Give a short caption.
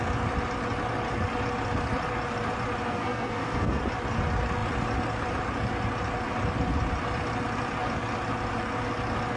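Truck-mounted drilling rig running with a constant hum as its hydraulics lower the drill mast.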